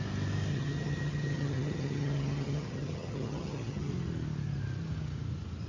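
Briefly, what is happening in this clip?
Motorcycle engines running in a group ride, heard from a moving motorcycle: steady engine and road noise.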